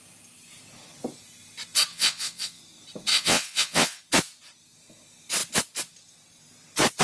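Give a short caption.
Metal hand tools clicking and clattering against a Stihl MS 260 chainsaw during a hand-cut thread repair, in several quick bursts of sharp clicks, with a faint steady hiss between them.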